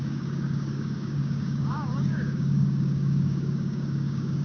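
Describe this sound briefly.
Towboat's engine running steadily under way, a constant low drone, over the rushing water of the wake. A few brief, faint voices rise above it now and then.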